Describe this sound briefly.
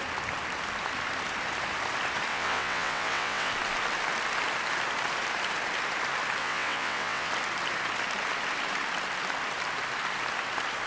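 A large concert-hall audience applauding steadily.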